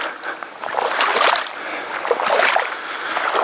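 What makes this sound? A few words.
footsteps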